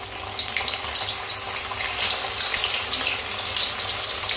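Batter-coated paneer pieces sizzling and crackling in hot oil in a kadhai as they are dropped in one after another; the sizzle grows louder about half a second in as more pieces go in.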